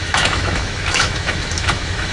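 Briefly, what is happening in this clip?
Yellow plastic slotted ladle stirring a pan of seafood boil, the mussel shells, crab and corn knocking against each other and the metal pan.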